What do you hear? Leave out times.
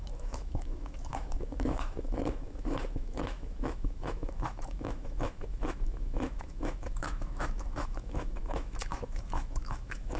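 Close-miked eating sounds.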